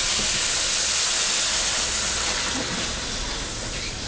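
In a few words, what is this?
wok cooking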